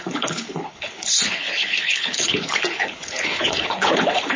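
Spinning reel cranked hard against a hooked fish, its gears and clicks ticking irregularly over lapping water, with a sharp knock about two and a half seconds in.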